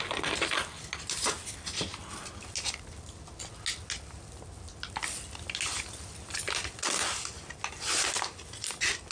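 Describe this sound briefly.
Plastic food packets crinkling and being torn open by hand, in a run of irregular rustles and crackles.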